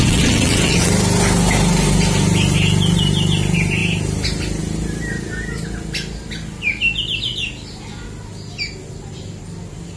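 White-rumped shama giving short runs of quick, high chirping notes, with a louder flurry a little past halfway and a single note later on.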